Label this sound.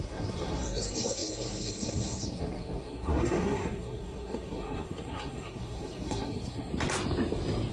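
crackling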